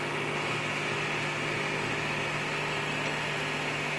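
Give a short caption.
John Deere 8335 tractor's diesel engine running at a steady pace on the move, heard from inside the cab as an even, unchanging hum.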